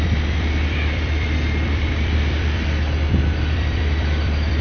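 Steady low drone of a ship's running machinery, with a faint, slightly wavering high whine above it.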